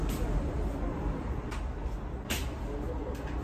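A steady low rumble, with a few short knocks as objects are set down and handled, about a second apart near the middle.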